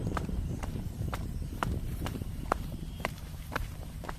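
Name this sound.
footsteps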